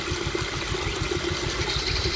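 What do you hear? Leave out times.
Small engine running steadily at idle with a fast, even pulse.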